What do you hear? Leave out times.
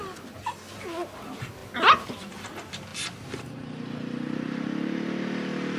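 Several quad bike engines running, growing steadily louder as the bikes approach.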